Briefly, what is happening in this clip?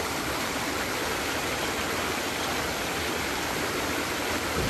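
Water of a small rocky forest stream rushing over stones and little cascades.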